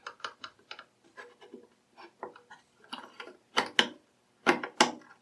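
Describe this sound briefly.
Wooden block and metal hardware of a homemade angle-grinder lathe jig being handled and fitted by hand.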